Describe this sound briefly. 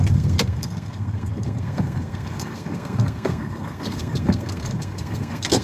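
Scattered knocks and taps as a freshly caught wahoo is unhooked and handled on a fibreglass boat deck.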